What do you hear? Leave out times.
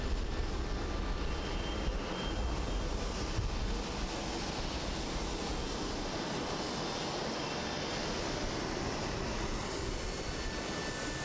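Steady jet aircraft noise.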